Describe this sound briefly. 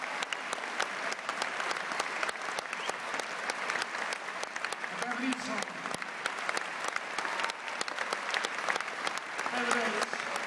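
Concert hall audience applauding steadily, a dense patter of clapping, with short voices from people in the crowd heard over it now and then.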